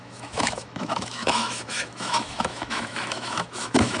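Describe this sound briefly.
Cardboard shipping box being opened by hand: flaps pulled and folded back, with a run of scrapes and sharp knocks.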